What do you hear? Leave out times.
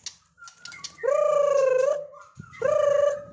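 White-rumped shama (murai batu) singing.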